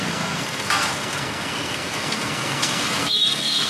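Steady background noise of street traffic around an open-air food stall, with a short knock about a second in.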